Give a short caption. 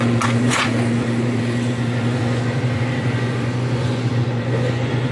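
Steady low mechanical hum.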